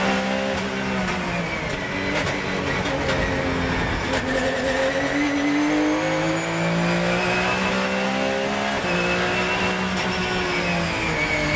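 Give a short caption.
Onboard sound of a Porsche 997 GT3 Cup's flat-six race engine under hard acceleration, the pitch climbing through each gear and dropping at every shift. A high whine rises and falls along with the engine.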